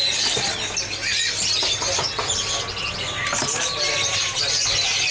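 Many caged songbirds chirping and calling over one another in a dense, continuous chorus, with scattered short clicks.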